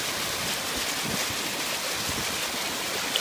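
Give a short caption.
Stream water rushing and splashing over low rock ledges in a small cascade, a steady close-up rush.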